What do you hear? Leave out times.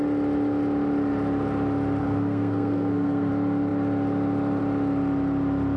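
Race jet boat's engine running loud and steady at speed, heard from on board.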